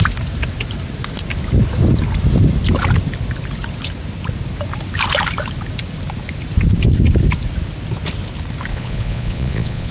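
Hands groping through mud and shallow muddy water, making faint, intermittent sloshes and squelches with a few small splashes; the loudest is a low slosh about seven seconds in.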